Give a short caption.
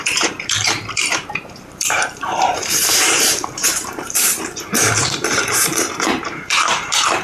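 Close-miked chewing and biting of crispy fried chicken in spicy sauce, with irregular crunches all through.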